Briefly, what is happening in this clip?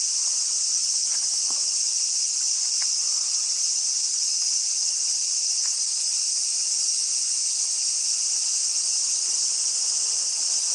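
A dense chorus of cicadas: a steady, high-pitched shrill that holds without a break.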